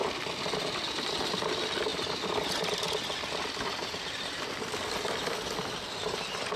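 Small electric RC crawler truck driving over a dirt trail: its motor and gears whine steadily, with a few sharp crackles scattered through.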